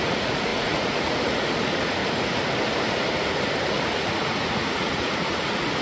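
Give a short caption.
A high, fast-running stream rushing over shallow riffles: a steady, even rush of water with no breaks.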